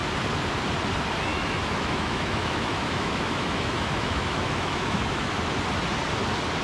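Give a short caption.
Fast mountain stream rushing in white water over rocks: a steady, loud rush.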